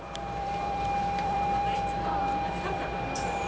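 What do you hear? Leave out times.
Keikyu New 1000 series 1800-subseries electric train running, heard from inside the passenger car: a low rumble under the whine of its Toyo IGBT-VVVF inverter. The inverter holds one steady tone.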